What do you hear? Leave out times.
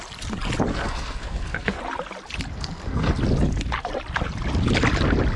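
Water splashing around a kayak as it is paddled through choppy waves, with wind buffeting the microphone.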